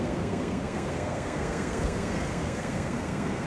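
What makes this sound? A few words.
ocean surf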